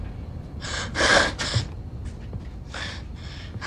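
A person's gasping breaths: three sharp breaths in quick succession about a second in, then two more near the end.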